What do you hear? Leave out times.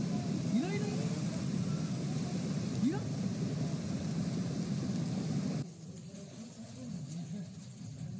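A loud steady rush of water noise, the roar of floodwater around a car swept along at night, with voices heard over it.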